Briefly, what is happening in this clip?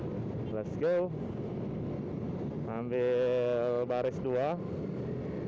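Steady running noise of a motor scooter being ridden at a moderate speed among other motorcycles in traffic, engine and road noise together.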